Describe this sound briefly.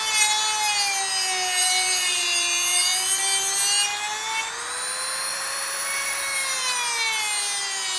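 Rotary tool with a thin cut-off disc cutting through metal pins in a wooden knife handle: a faint whine whose pitch slowly drops and recovers several times.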